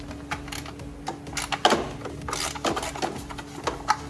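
Hand ratchet with a 10 mm socket clicking in irregular strokes as it spins a loosened nut off the upper intake manifold, with a steady low hum beneath.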